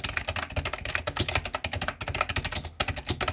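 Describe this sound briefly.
iMAGiC G-Keyboard II Echo plunger keyboard being typed on fast and continuously.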